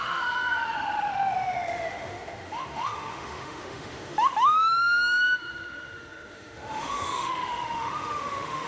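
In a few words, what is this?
siren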